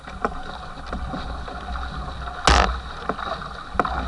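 Racing canoe being paddled hard, with regular paddle strokes and the wake rushing and churning behind the stern. About two and a half seconds in, one loud, sharp hit stands out.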